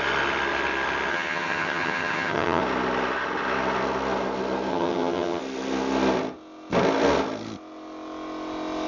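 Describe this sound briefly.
Ryobi pneumatic air saw buzzing as its reciprocating blade cuts a round hole through a sheet-steel front guard.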